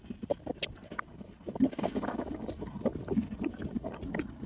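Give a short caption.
Soft, irregular crackling and rustling of fingers working through coily hair close to the microphone, with scattered small clicks.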